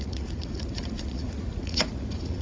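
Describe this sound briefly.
Plastic shrink-wrap being picked at and peeled off a hardcover book: scattered faint crackles and crinkles.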